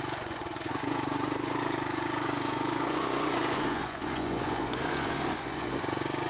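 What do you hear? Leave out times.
ATV engine running while the four-wheeler is ridden across grass, its pitch rising and falling as the throttle changes.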